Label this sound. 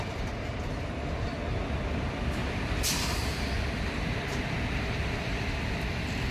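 train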